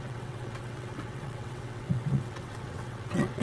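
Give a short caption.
A steady low hum.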